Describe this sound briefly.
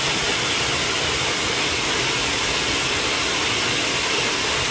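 Waterfall rushing.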